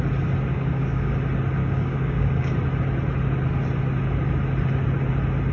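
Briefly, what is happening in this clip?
Bucket truck's engine idling steadily, a constant low hum, with a few faint clicks scattered through it.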